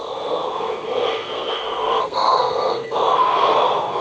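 A person imitating a train by mouth: a steady droning voice that grows louder, broken by two short pauses a little past the middle.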